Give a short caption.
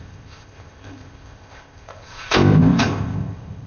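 A sliding window rattling and knocking in its frame as a cat paws and pushes at it: a run of light knocks.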